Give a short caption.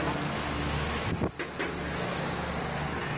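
Steady mechanical hum of rooftop air-conditioning outdoor units running.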